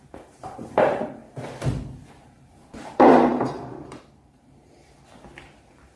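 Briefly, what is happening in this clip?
A handful of separate soft thunks and taps as a tablet in a folio case is opened, folded into a stand and set down on a wooden desk.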